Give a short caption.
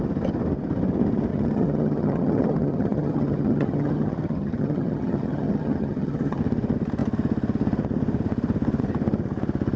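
Husqvarna dirt bike engine running under way on a trail, heard from the rider's helmet.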